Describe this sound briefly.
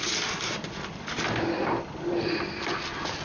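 Handling noises of a coiled power cable and a cardboard box on a desk.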